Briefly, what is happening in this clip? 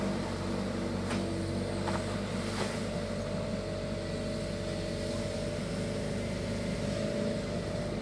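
Kato HD450 long-reach excavator's diesel engine running steadily and fairly quietly as the boom digs and swings, its note shifting a little with the hydraulic load, with a few brief knocks from the working bucket and arm.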